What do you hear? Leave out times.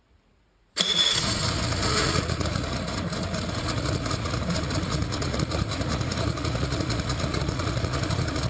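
1964 Evinrude Starflite two-stroke V4 outboard in a test barrel on its first start of the season.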